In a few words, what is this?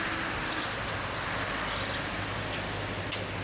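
ambience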